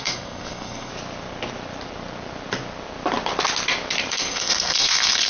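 A sharp click and a few light taps as a stack of cards is handled, then the foil wrapper of a Magic: The Gathering booster pack crinkling as it is pulled from the box and handled, getting louder over the last two seconds.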